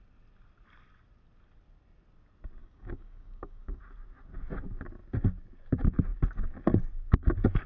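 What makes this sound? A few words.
water splashing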